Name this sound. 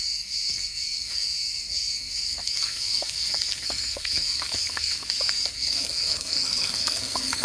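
garden hose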